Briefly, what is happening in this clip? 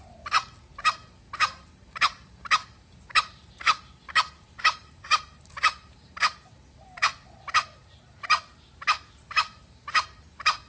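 Lure calls of a male green junglefowl.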